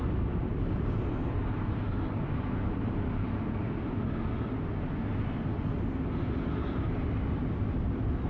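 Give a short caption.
Inside a moving Emirates Air Line cable car cabin: a steady rumble of the gondola riding along its cable.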